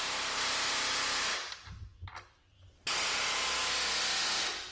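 Pneumatic air chisel hammering rapidly against a truck's steel frame, knocking off the last of a drilled-out spring hanger bracket. It runs for about a second and a half, stops for about as long with a few knocks, then runs again briefly.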